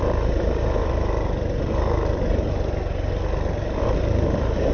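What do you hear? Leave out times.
Dirt bike engine running on a trail ride, its speed rising and falling as the throttle is worked, under heavy wind rumble on the microphone.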